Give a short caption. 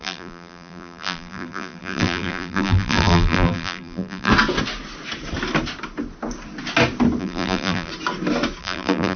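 Scattered clicks and knocks of a boiler's plastic control box and wiring being handled during installation.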